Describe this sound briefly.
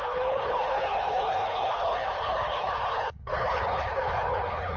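Several sirens wailing at once, their pitches rising and falling out of step with each other.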